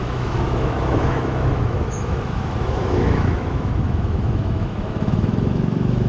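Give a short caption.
Small scooter engine running at road speed, with a steady hum under wind and road rush.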